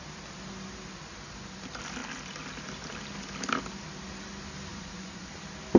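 Water poured into a food processor bowl of blended strawberries: a soft trickle lasting about two seconds, ending about four seconds in. A single sharp click near the end.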